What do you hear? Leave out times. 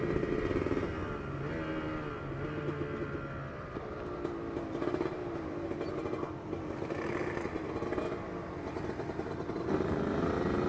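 Two-stroke single-cylinder engine of a Kawasaki Ninja 150 motorcycle running through an aftermarket Aitech exhaust while being ridden.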